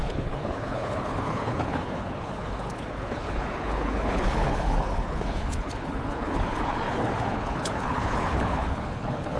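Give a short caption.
Longboard wheels rolling over city pavement.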